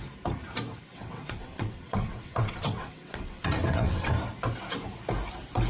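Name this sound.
spoon stirring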